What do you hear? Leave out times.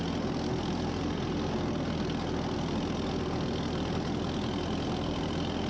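1940 Allis-Chalmers WC tractor's four-cylinder engine running steadily under load as it drives a one-row corn picker through standing corn.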